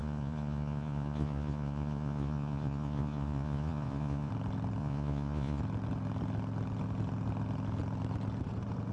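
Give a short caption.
A 2005 Harley-Davidson Sportster XL1200R's 1200 cc air-cooled V-twin running under way at a steady cruise.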